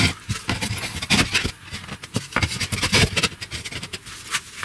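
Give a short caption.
Hand woodworking on plywood.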